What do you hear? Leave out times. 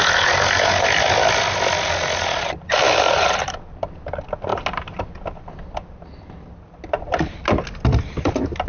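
Cordless electric ratchet with a 9/32 socket running in three bursts.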